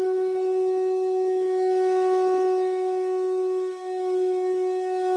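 A single long, steady horn-like note, one unchanging pitch rich in overtones, starting abruptly and held with a brief dip about four seconds in.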